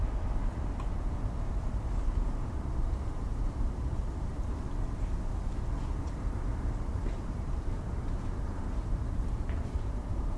Vermont, Austin, TX - Snow
Snow Day
Recorded with Lom Usi and Sound Devices 633